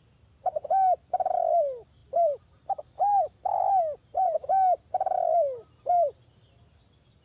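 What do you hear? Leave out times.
Spotted dove (tekukur) cooing.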